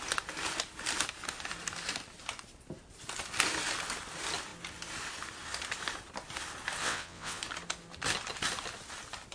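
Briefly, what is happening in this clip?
Brown paper bags crinkling and rustling as they are handled and slid over one another.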